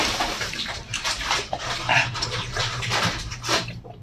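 Wet, close-up chewing and lip-smacking of a mouthful of sauce-covered braised pork, irregular and continuous.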